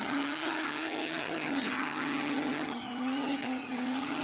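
Off-road race car's engine running hard under throttle, its pitch climbing at the start and then rising and dipping as the throttle is worked, with a rush of noise over it for the first three seconds.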